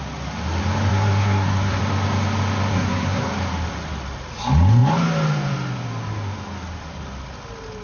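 BMW 2002 tii's fuel-injected four-cylinder engine revved: held steady at raised revs for about three seconds, easing off, then blipped sharply once about five seconds in. Each time it falls smoothly back to a settled idle, a sign that the freshly tuned Kugelfischer mechanical injection is responsive, stable at higher rpm and returning cleanly to idle.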